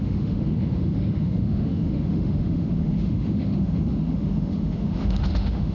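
Jet airliner cabin noise at a window seat: a loud, steady low rumble of engines and airflow, with a brief cluster of clicks or rattles about five seconds in.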